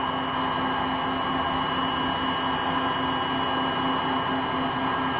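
Steady hiss and electrical hum of background noise, with a constant low hum and faint high-pitched tones and no distinct events.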